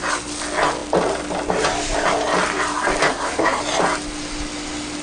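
Wooden spatula stirring and scraping red onions and garlic sautéing in butter in a ceramic-coated frying pan, with the butter sizzling. There is a quick run of strokes for about four seconds, then only the sizzle, over a steady low hum.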